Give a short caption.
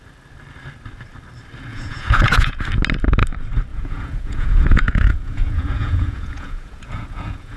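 Tall grass and reeds rustling and brushing against a body-worn camera, with knocks and handling noise on the camera.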